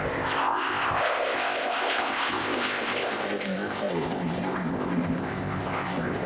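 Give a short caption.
Polish Air Force MiG-29's twin Klimov RD-33 turbofan jet engines, loud and steady as the fighter flies its display with afterburners lit.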